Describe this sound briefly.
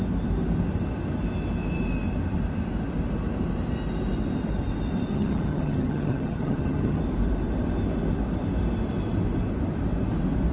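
Freight train cars rolling past a grade crossing: a steady rumble and clatter of steel wheels on the rails, with faint high wheel squeals now and then.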